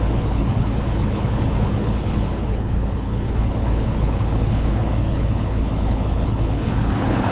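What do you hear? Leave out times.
Tractor-trailer diesel engine running steadily at low speed, heard from inside the cab, as the truck is slowly maneuvered for backing.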